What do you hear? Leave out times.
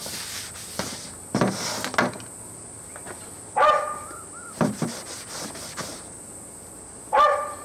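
A dog barking.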